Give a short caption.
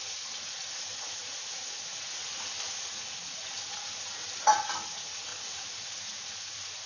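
Onions and chickpeas frying in oil in a kadhai, a steady sizzling hiss that eases a little over time.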